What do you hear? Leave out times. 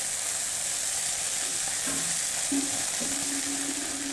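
Silver carp steaks sizzling steadily as they shallow-fry in hot oil in a karai, with a spatula turning them over in the pan.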